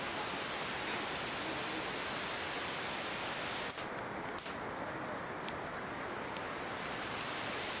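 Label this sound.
cricket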